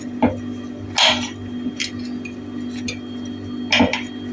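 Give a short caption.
Knife blade clinking and scraping against a glass cake plate while slicing a bundt cake, in scattered sharp strokes.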